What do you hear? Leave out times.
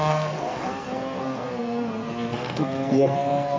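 A motor engine running at a fairly steady drone whose pitch wavers slowly.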